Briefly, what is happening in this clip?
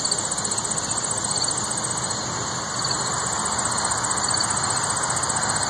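Insect chorus.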